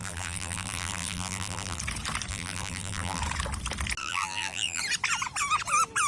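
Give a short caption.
Domestic duck quacking in a long, rapid run of loud calls.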